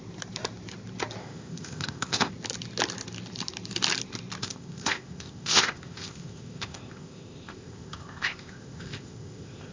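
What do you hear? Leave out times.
Cellophane wrapper of a Maxell UR60 blank cassette being picked at and torn off by small fingers.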